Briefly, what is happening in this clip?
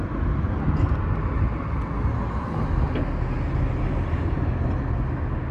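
Steady outdoor background noise, a continuous low rumble with no distinct events.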